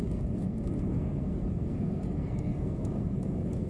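Airbus A319 cabin noise while the plane rolls along the runway: a steady, loud, deep rumble of the jet engines and wheels heard through the fuselage.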